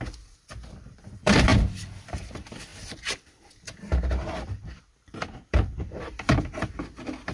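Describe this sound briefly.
Clicks, scrapes and knocks of a hand tool undoing the 8 mm bolts of the plastic lower dash panel under a car's steering wheel, heard inside the cabin.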